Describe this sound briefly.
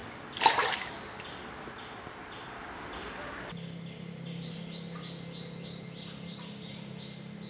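Water running steadily into a concrete fish tank.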